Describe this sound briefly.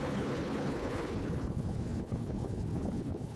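A boat's outboard motor running under way, with wind on the microphone and rushing water.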